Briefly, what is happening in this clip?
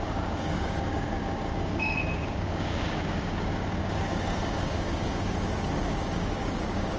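Model railway diesel locomotive running with a steady engine hum.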